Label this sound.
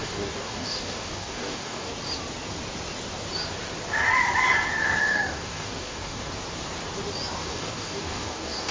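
bird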